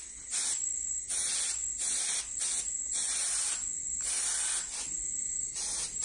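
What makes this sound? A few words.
paint sprayer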